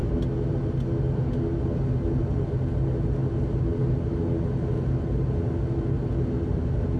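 ATR 72-600's turboprop engine and propeller running steadily at low taxi power, a constant low drone heard from inside the cabin.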